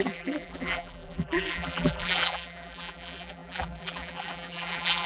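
Rustling and light scraping of clothing and materials as hands work in a cramped space, with a couple of brief murmured voice sounds in the first two seconds.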